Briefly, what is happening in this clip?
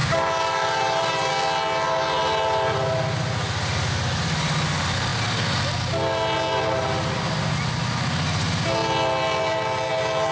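Diesel freight locomotive approaching a grade crossing, sounding its multi-note air horn in a long series of long and shorter blasts over the low rumble of its engine.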